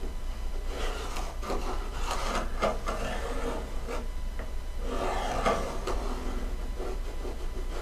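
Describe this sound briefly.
A pencil scratching along a ruler's edge on a wooden strip, marking a line in three separate spells of strokes with short pauses between them.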